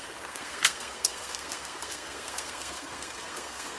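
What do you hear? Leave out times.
Shallow rocky creek flowing and trickling steadily over stones. Scattered sharp clicks and knocks sound above it.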